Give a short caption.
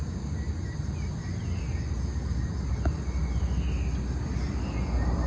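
Pre-dawn outdoor ambience: a steady high-pitched insect chorus with many short bird chirps scattered throughout, over a low steady rumble.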